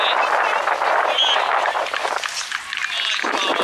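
Indistinct, distant voices of players and spectators calling out across an outdoor soccer field, none of it clear speech.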